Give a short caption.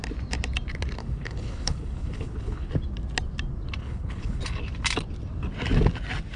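Cats eating, with irregular crunching clicks over a steady low background rumble.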